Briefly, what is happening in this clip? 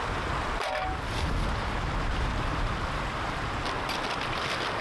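Steady rushing of a small creek.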